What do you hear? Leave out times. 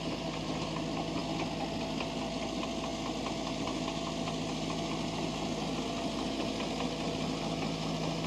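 Caterpillar D5K LGP crawler dozer's four-cylinder diesel engine running steadily under load as it pushes soil with its blade, with a steady clatter from its steel tracks.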